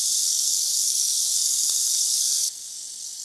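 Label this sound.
insects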